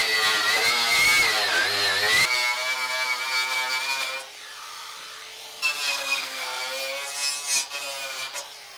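Angle grinder with a wire cup brush scouring old tar and caulking off a metal roof seam: a high, steady motor whine over a rasping scrub. It eases off briefly about halfway, picks up again, and winds down near the end.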